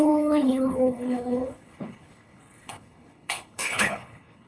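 A child's voice holding a couple of long notes for about a second and a half. Then come several sharp clicks and taps of a knife against the cake plate, the last with a short hiss.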